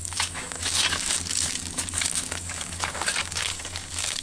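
Climbing tree stand being inched up a pine trunk: irregular scraping and crackling of the stand's metal frame and gripping teeth against the bark, over a steady low hum.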